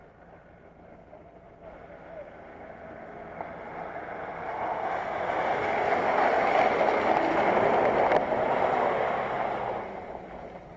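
A Nissan 4x4 SUV drives up through water-filled mud ruts and passes by: engine and tyre-in-mud noise swell to a peak a little past halfway, then fade as it moves off.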